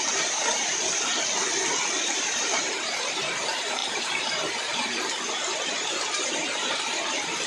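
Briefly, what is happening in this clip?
Heavy rain pouring steadily onto leaves and muddy ground, a dense even hiss.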